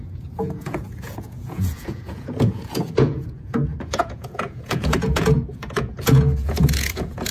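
Irregular clicks, taps and knocks of gloved hands and metal parts as a bolt is worked into a car's upper engine mount, with one sharper knock a little before halfway and some low rumbling of handling near the end.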